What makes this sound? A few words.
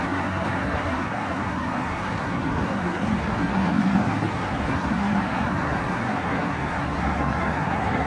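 background noise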